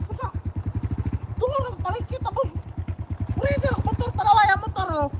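Small single-cylinder four-stroke engine of a Honda underbone motorcycle idling steadily, a fast, even low putter.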